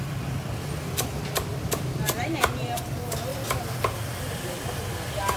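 Cleaver chopping crispy-skinned Vietnamese roast pork (heo quay) on a round wooden chopping block: a run of sharp chops, about two or three a second at first, thinning out in the second half.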